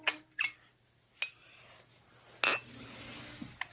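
Pieces of a plastic toy tea set tapping and clinking together: a handful of light, separate clicks, the loudest a little past halfway through.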